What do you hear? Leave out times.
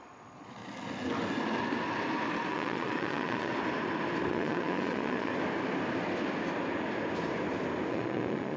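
Granite curling stone running down the pebbled ice after delivery.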